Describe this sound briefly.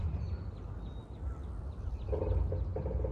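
Outdoor ambience: scattered bird chirps and a rapid trill over a low, steady rumble.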